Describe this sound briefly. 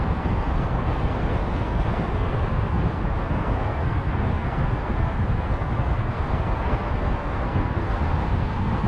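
Steady wind rush and road noise from riding a Fly RZ electric motorcycle at speed, heaviest in a low rumble, with no engine sound behind it.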